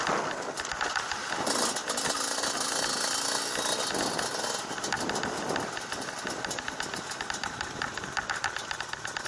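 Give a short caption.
Off-road motorcycle engine running and revving on a trail ride, its pitch rising and falling with the throttle, with rattling throughout.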